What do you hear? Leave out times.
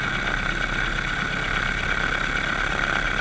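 Light aircraft's piston engine running at low, taxiing power with the propeller turning.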